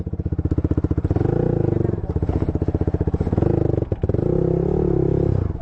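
Motorcycle engine running close by with a rapid exhaust beat. It cuts in suddenly and is revved up twice, about one and a half seconds in and again from about three and a half seconds in.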